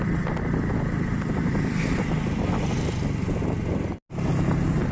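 TVS Radeon's 110 cc single-cylinder air-cooled engine running steadily at an economy cruising speed, heard from the rider's seat on the moving motorcycle. The sound cuts out abruptly for a split second about four seconds in, then resumes.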